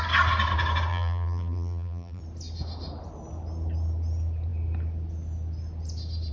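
A wild turkey gobbler gobbles once, a loud rattling call lasting about a second, near the start. Songbirds chirp around it over a steady low rumble.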